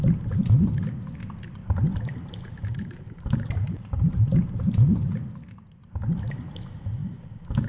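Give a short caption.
Muffled underwater rumble of water moving past a GoPro in its housing as it sinks on a fishing rig. The low churning swells and fades unevenly, with scattered faint clicks.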